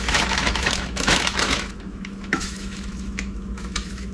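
Clear plastic zip-top bag crinkling and rustling in gloved hands as cured eggs are worked into it. The rustling is busiest for the first two seconds, then thins to a few faint rustles and clicks over a steady low hum.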